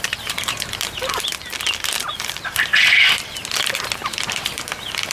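Plastic bag crinkling and rustling as white flour is shaken out of it into an aluminium bowl, with a denser burst of rustling about two and a half seconds in.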